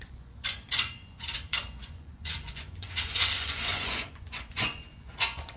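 Metal clinks and knocks as an exhaust tip is shifted and twisted by hand on the tailpipe, with a longer scraping rub of metal on metal about three seconds in and a sharp clink near the end.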